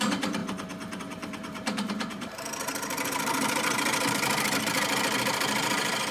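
Wood-turning gouge cutting a spinning spindle blank on an Omega Stubby wood lathe. It starts with a fast, even ticking, then from about two and a half seconds in gives a steady hiss of shavings peeling off, which stops shortly before the end, leaving the lathe's fainter running sound.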